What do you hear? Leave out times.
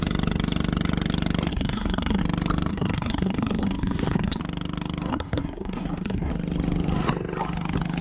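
A boat engine running steadily, a low even hum, with a few sharp knocks and clatters over it.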